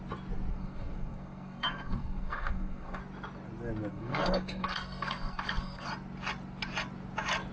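Irregular scraping and clicking of metal parts as a pitless adapter's flange and external gasket are worked onto the hole in a steel well casing, over a steady low hum.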